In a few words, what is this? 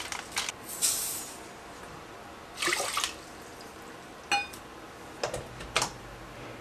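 food preparation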